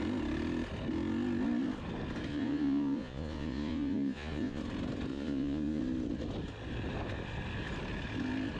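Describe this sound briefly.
Enduro motorcycle engine revving hard and easing off again and again, its pitch climbing and dropping as the rider accelerates and shifts.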